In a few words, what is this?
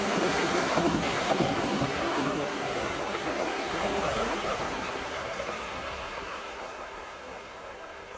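diesel locomotive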